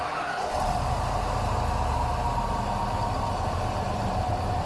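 Freshly rebuilt Ford 351 Windsor V8 starts at once with a brief flare, then settles into a steady idle. It runs with the spark output connector unplugged, on base timing, for a timing check.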